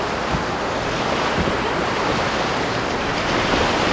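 Whitewater rapid in a high, swollen river, a steady rush of churning water heard from a canoe running through the waves, with wind buffeting the microphone.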